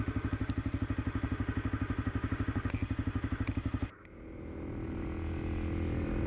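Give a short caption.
Honda CRF250L's single-cylinder four-stroke engine running steadily at idle.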